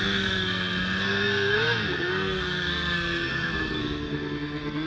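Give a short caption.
Snowmobile engine heard from on board as it is ridden, revving up and down.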